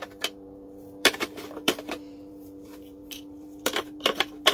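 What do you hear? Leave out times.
Irregular clusters of sharp plastic clicks and taps as a crow's beak pecks at a plastic shape-sorter toy and pulls a block out of it, over a steady low hum.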